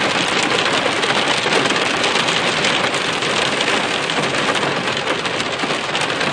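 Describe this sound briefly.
Steady rain falling: a dense, even spatter of many drops, unbroken throughout.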